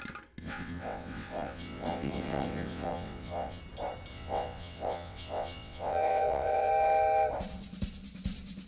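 Steam locomotive chuffing at about two chuffs a second, then its steam whistle blowing twice, a short blast and then a longer one, which is the loudest sound. A steadier rumble of the train follows near the end.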